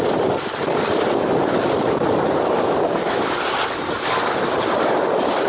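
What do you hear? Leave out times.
Steady rushing of a scallop vessel's bow wave breaking along the hull, mixed with wind buffeting the microphone.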